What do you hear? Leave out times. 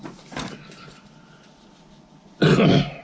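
Paper rustling as a letter is picked up and unfolded.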